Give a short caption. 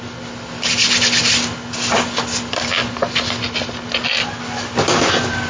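Rustling and crinkling of a face-mask packet being handled.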